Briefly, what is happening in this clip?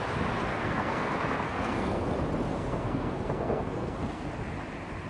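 A car driving close past over the level crossing.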